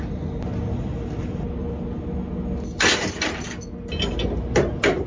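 Semi truck's diesel engine idling steadily, with a short loud noisy burst about two and a half seconds in and two sharp clanks near the end.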